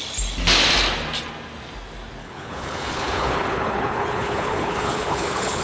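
A BMX bike lands hard on pavement about half a second in, a short loud clatter. After that comes a steady rush of road traffic noise with a faint hum.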